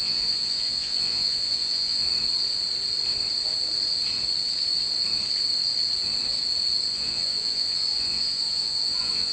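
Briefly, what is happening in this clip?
Hundreds of bell-shaped wind chimes (fūrin) hanging in a tree, ringing together in the breeze as a continuous, shimmering high chime.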